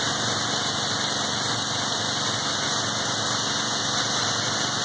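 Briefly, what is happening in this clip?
Karcher HDS 801B petrol-engined hot-water pressure washer running steadily in hot mode, its engine and pump humming under the constant hiss of the spray jet.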